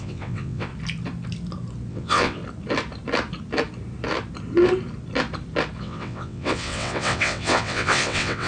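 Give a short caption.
Mouth sounds of someone eating noodles: chewing and biting, with many small wet clicks.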